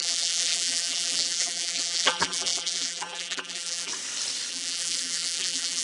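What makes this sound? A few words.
frying pan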